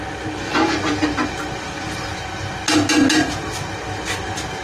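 Steady hiss of a pot of rice and water heating on a stove, with short clatters of a metal ladle stirring in the aluminium pot about a second in and again about three seconds in.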